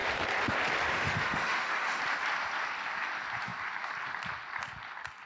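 Audience applauding, loudest about half a second in and then slowly dying away, with a few scattered single claps near the end.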